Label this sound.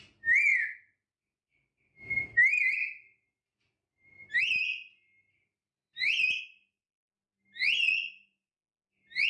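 lory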